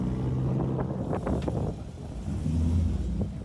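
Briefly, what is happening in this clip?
Chevrolet Corvette C6's V8 running as the car rolls past at low speed.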